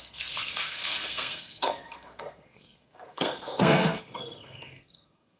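Household handling noises as a broom is taken up: a couple of seconds of rustling, a light knock, then one loud clunk a little after three and a half seconds in.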